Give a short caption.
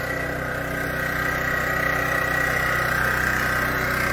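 Husqvarna Soff-Cut X150 early-entry saw running steadily: its small gas engine drives a diamond blade through green concrete, cutting a contraction joint. The sound is an even engine drone with a steady high whine over it.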